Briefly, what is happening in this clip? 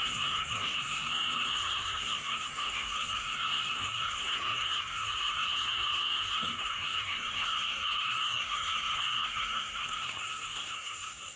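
A dense chorus of frogs calling without a break.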